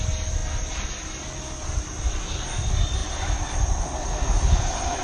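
Radio-controlled model jet flying in on its landing approach, a steady high whine over a low, uneven rumble, growing louder toward the end.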